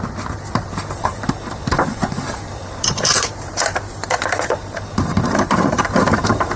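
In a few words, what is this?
screw fitting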